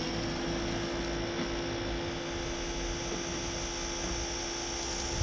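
Portable pressure washer running with a steady hum and a thin high whine while snow foam is sprayed through its foam lance. Its pitch dips briefly near the start.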